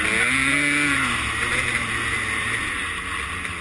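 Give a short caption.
Engine of a 250cc two-stroke motocross bike running while riding.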